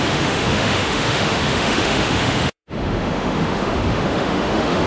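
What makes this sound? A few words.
ocean surf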